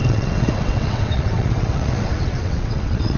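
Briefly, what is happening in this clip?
Motorcycle riding slowly in heavy street traffic: the bike's engine and the surrounding cars and motorbikes make a steady low rumble.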